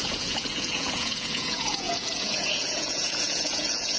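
Home-made PVC-pipe venturi for a koi pond running: a steady gush of water and bubbling as the jet drives drawn-in air into the pond surface, churning it with fine bubbles, the sign that the venturi is drawing air and aerating the water.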